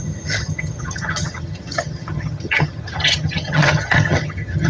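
Scattered small splashes and sloshes of a person wading through shallow muddy water, a little louder near the end.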